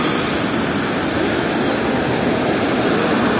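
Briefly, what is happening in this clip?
City traffic on a wet street: a steady hiss of tyres on wet asphalt.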